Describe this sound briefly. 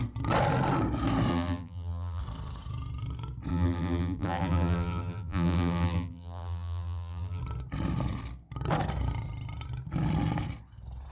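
Lion roaring.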